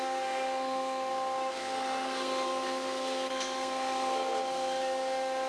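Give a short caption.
Machinery in a fishing vessel's processing area running with a steady hum of one droning pitch and its overtones, unchanging in level.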